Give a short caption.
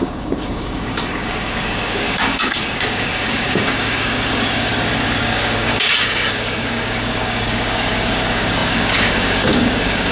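Steady low hum and hiss, with scattered light clicks and knocks.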